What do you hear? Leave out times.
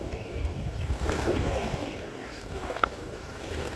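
Small waves lapping on a shallow pebbly sea shore.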